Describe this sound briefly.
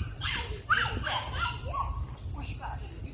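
Steady, high-pitched drone of insects singing in the woods.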